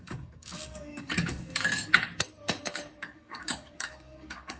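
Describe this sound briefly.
Metallic clicks, scrapes and rattles as a wire-spoke wheel cover is worked at with a screwdriver.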